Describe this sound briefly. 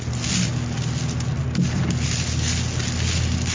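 Costume-jewelry necklace chains and beads clinking and rustling as they are handled and untangled.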